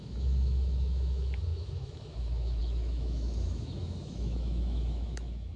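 Low rumble of wind buffeting the microphone outdoors, coming in three long gusts with a couple of faint clicks, then cut off abruptly.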